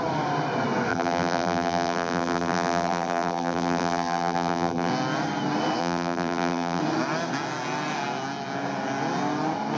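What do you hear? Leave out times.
A pack of two-stroke racing Vespa scooters accelerating away from a race start and running through the gears, many engines revving over one another, rising and falling in pitch.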